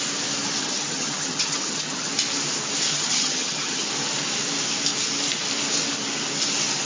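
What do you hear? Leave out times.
Meat frying in oil in a stainless steel sauté pan, sizzling steadily, with a steady hum underneath.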